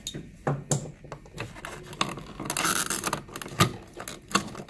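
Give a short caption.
Clipped-on plastic relay housing on a small refrigerator compressor being worked loose by hand.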